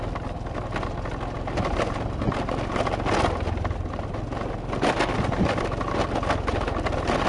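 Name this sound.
vehicle engine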